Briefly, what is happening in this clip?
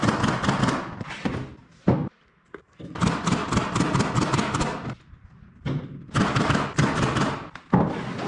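Pneumatic brad nailer firing brads into pine boards.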